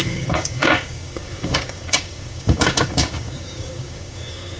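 Scattered light clicks and taps of hand tools and wire being picked up and set down on a plywood workbench, the sharpest just under a second in and a quick run of three or four near the middle.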